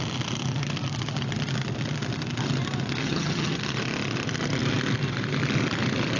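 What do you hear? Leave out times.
Several racing kart engines buzzing together as the pack laps a dirt oval.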